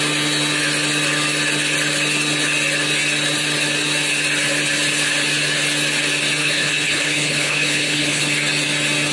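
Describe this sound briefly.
Electric turmeric grinding machine running steadily while grinding dried turmeric pieces to powder as they are fed by hand into its inlet. A steady motor hum lies under a loud, even grinding noise.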